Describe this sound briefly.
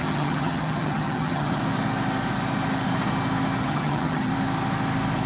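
Farm tractor engine running steadily as it pulls a wide fertilizer spreader across the ground.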